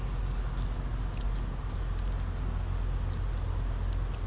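Steady low rumble of an idling diesel truck engine, with a few faint short high chirps over it.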